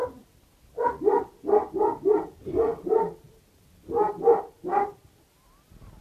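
A dog giving about a dozen short, pitched yelps in quick runs, two or three a second, with a pause near the middle.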